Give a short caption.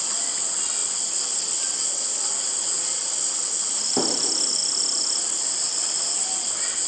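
Steady, unbroken chorus of night-calling insects, high-pitched.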